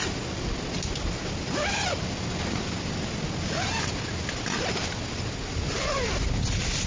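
A zipper pulled in three separate strokes, each rising and falling in pitch, with a couple of sharp clicks and fabric handling in between, over a steady background hiss.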